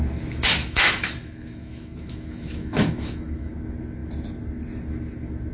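Sharp knocks of a hand handling a rack unit and computer keyboard: two loud ones close together about half a second in, a softer one just after, and another about two and a half seconds in, over a steady low equipment hum.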